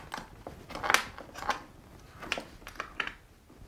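Clicks and scrapes of cables being unplugged from the back of a small desktop amplifier, seven or eight short handling noises with the loudest about a second in.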